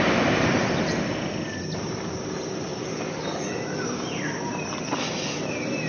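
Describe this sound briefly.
Outdoor ambience: a steady, high insect drone throughout.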